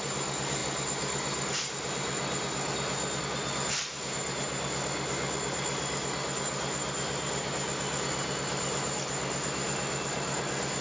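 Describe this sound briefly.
Metra diesel-electric commuter locomotives standing at the platform with their engines running steadily, a low drone under a thin, steady high whine.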